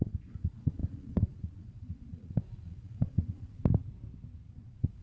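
Hand tool working the edge of a marble slab: about a dozen sharp clicks and knocks at an uneven pace, over a low steady hum.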